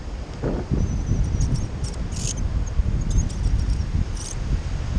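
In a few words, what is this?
wind noise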